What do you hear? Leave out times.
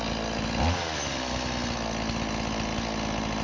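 Stihl chainsaw running and cutting through a wood block, held at a steady high speed for long stretches.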